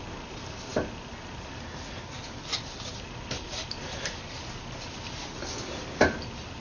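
Hard plastic handling noises from PVC pipe and coupling pieces being fitted together with PVC cement: a light knock about half a second in, a run of small clicks in the middle, and a sharper knock near the end.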